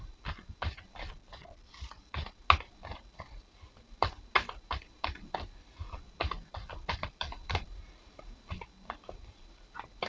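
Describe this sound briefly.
A deck of matte tarot cards being shuffled by hand.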